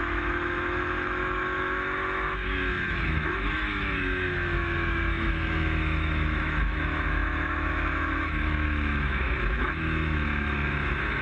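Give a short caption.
Race car engine heard from inside the cockpit at speed, its note climbing and falling again and again, with sudden drops in pitch several times as it shifts gear.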